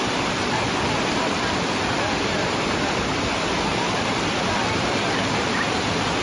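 Steady rush of river water pouring over the low rock ledge of Ocqueoc Falls' lower falls, an even, unbroken roar of white water.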